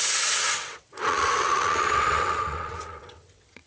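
A person taking a hit of smoke: a hissing breath of about a second, then a longer, rougher breath of about two seconds with a low rumble, fading out.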